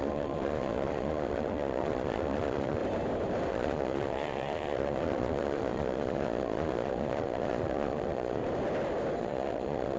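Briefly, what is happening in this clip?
Motorcycle riding at about 60 to 85 km/h: loud, steady wind rush over the mounted camera's microphone mixed with engine and road noise.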